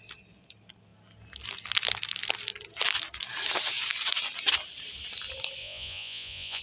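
Water starting to run, with loud splashing and clatter from about one and a half seconds in, then settling into a steady hiss of running water.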